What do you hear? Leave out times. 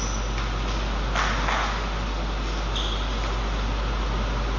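Celluloid/plastic table tennis ball clicking off rackets and the table in several short rallies with pauses between points, each hit a sharp tick, some with a brief high ping. A steady low hum runs underneath.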